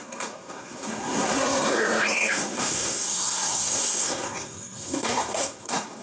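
Big plastic toy trucks pushed along a wooden floor: a long rattling run of the wheels, with scattered clacks and knocks of hard plastic.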